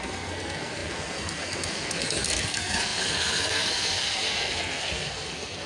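O gauge model train, a CSX diesel pulling tank cars on three-rail tinplate track, running with a steady rolling rumble. The sound swells as the train passes close about two seconds in, with a quick run of clicks from the wheels over rail joints, then eases as it moves off.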